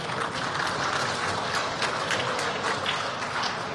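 Applause from a large seated audience in a big assembly chamber: a dense patter of many hands with individual sharp claps standing out, easing off slightly near the end.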